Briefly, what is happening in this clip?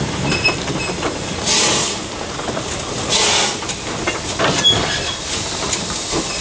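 Passenger cars of a Shay-hauled train rolling slowly past on curved track.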